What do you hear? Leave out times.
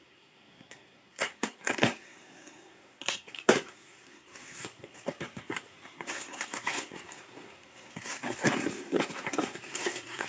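Packaging being opened and handled: plastic or paper wrapping crinkling and tearing, with scattered sharp clicks and knocks.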